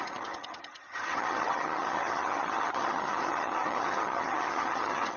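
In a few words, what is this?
forge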